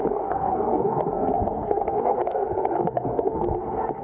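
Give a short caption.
Muffled underwater noise picked up by an underwater camera.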